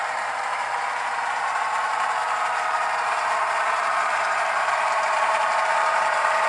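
Model Canadian Pacific diesel locomotive running toward the camera on a model railroad layout: a steady mechanical running and rattling of its drive and wheels on the track, slowly getting louder as it approaches.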